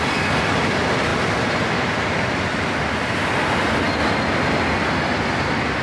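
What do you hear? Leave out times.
Surf washing in over a shingle beach.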